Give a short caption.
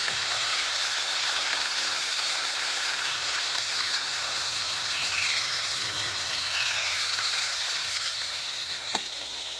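Pieces of boiled pork belly deep-frying in hot oil in a wok.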